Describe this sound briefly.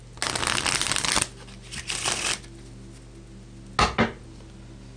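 A deck of tarot cards being shuffled by hand in about five short bursts of rustling, with a few single sharp clicks in between.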